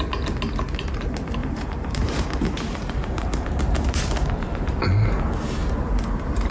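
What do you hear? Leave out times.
Small Manson hot-air engine ticking with a faint, rapid light clicking after its flywheel is flicked, with a few louder knocks. The engine is still warming over its spirit lamp and has not yet settled into steady running.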